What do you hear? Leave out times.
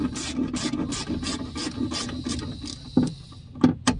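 A ratchet backs out a window regulator motor bolt inside a car door.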